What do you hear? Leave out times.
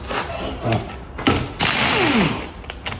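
Pneumatic impact wrench running in short bursts on the cylinder-head bolts of a Murat 124 engine, after a couple of metal clinks.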